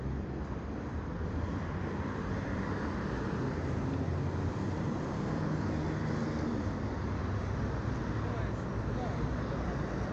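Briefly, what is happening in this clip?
Road traffic on a city street: a steady wash of engine and tyre noise.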